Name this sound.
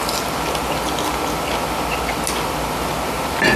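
tableware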